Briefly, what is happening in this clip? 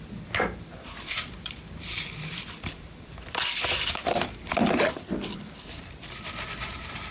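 Small plastic toy containers being handled and opened, with scattered clicks, taps and rustles, and glitter and sequins shaken out in a brief hiss.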